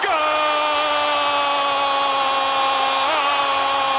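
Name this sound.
commentator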